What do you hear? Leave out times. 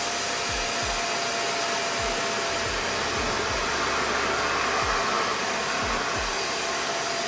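RevAir reverse-air hair dryer running steadily, pulling air and hair into its suction tube with a constant rush and a steady whine, as it dries a section of wet hair.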